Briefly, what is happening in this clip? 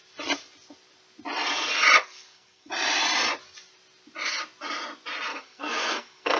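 Pen drawing on paper.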